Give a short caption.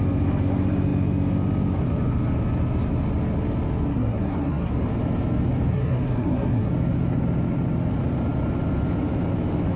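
Volvo B7TL double-decker bus under way, heard from inside the passenger saloon: the rear-mounted Volvo D7C six-cylinder diesel runs steadily over road and body noise.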